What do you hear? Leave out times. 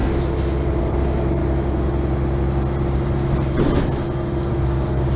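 Mercedes-Benz O 530 G Citaro articulated bus under way, heard from inside the passenger cabin: a steady engine drone with frequent short rattles and clicks from the interior fittings.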